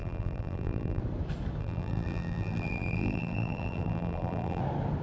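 Small Honda motorcycle engine running under way, with road noise. About two seconds in, a high squealing tone rises slightly and holds for about two seconds.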